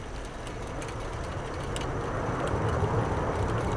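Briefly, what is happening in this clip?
A rumbling, hissing noise swell that grows steadily louder, with faint scattered ticks through it.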